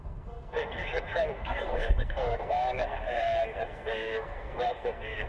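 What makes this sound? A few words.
radio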